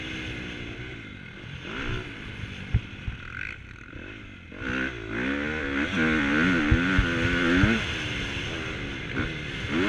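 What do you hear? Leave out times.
Husqvarna motocross bike's engine, heard from the rider's helmet, revving hard and backing off over and over as it is ridden around a dirt track. The pitch climbs in several surges.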